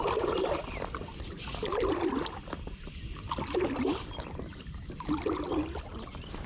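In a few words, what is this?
water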